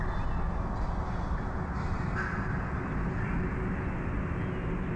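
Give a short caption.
A few bird calls, caw-like, over a low, steady rumble.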